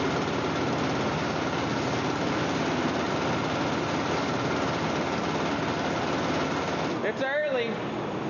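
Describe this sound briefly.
Spray Fill Xpress chemical mixing station running loudly and steadily as it fills.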